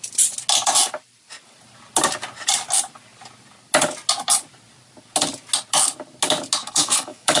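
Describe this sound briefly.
Ratchet wrench clicking in quick runs, stroke after stroke, as the nuts holding the cover on a BMW airhead final drive housing are run down and tightened.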